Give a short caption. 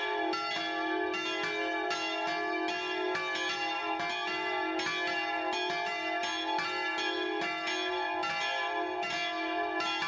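Peal of three bronze church bells tuned d2, f2 and g#2 (cast by Fischer of Trnava in 1892 and 1922), swinging and ringing together, heard close up inside the belfry.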